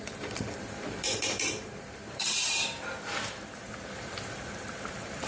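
Metal ladle working eggplant pieces into a simmering curry gravy in an aluminium pot. There are a few short scrapes and knocks about half a second in and a louder one about two seconds in, over the soft bubbling of the gravy.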